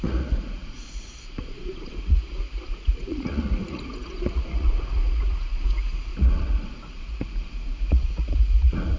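A scuba diver's breathing, heard underwater through the camera housing: a swell of breath noise about every three seconds over a steady low rumble, with scattered low knocks.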